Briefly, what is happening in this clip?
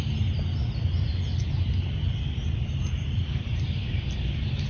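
Outdoor background with a steady low rumble, a few short bird chirps, and light rustling of pine needles and plastic wrapping as a puppy digs in a bale of pine straw.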